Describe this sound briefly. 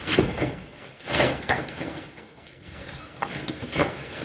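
Demolition debris being loaded into woven plastic bulk bags: the bag fabric rustles and crackles while broken boards and rubble knock and clatter irregularly, with one heavier low thump late on.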